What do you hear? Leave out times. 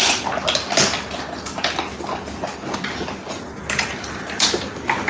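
Golden retriever licking its chops and chewing, with a handful of irregular sharp clicks and smacks.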